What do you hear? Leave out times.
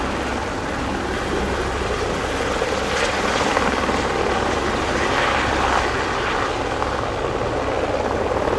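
Aerospatiale AS350B Ecureuil helicopter hovering low.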